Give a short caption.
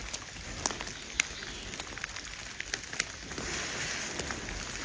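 Rain falling in a forest: a soft hiss that swells and fades a few times, with scattered sharp ticks of drops landing close by.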